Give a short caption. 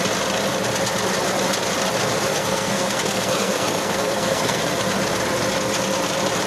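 Tractor-mounted reaper cutting standing wheat: the tractor's diesel engine runs steadily under the fast, even chatter of the reaper's reciprocating cutter bar.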